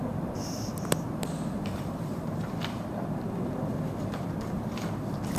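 Steady low room hum with a few faint handling clicks and rustles, one sharper click about half a second in.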